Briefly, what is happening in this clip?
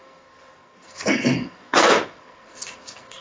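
A rod holder tube being handled against a plywood test board with hole-saw holes: a few short scrapes and knocks.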